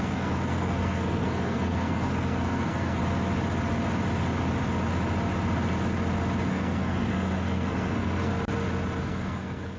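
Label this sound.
ship engine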